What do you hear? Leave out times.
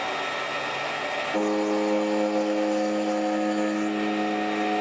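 Benchtop mini metal lathe running, turning down a brass rod.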